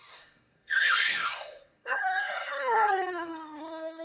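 Young baby squealing and cooing: a short, high squeal about a second in, then a long drawn-out coo that slides down in pitch.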